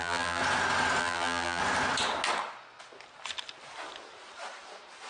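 1998 Honda Goldwing SE's flat-six engine idling steadily, then cutting off abruptly about two and a half seconds in, just after two sharp clicks; after it stops, only faint clicks and handling sounds remain.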